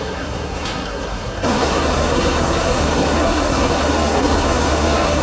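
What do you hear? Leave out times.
Steady low rumble and hiss of dockside background noise.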